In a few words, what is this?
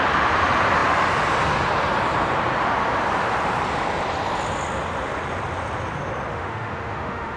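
jet airliner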